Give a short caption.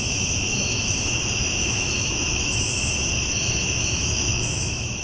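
Night insect chorus: steady high-pitched trilling over a low rumble.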